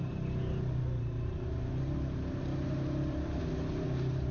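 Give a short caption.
Polaris RZR side-by-side's engine running steadily under load as the machine wades through a flooded marsh channel, its pitch wavering a little.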